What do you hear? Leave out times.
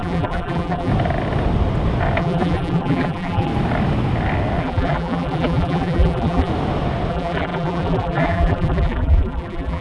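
Loud rushing wind on the microphone of an ultralight trike gliding with its engine stopped; no engine is running. A faint steady whistle sits in the rush for much of the time.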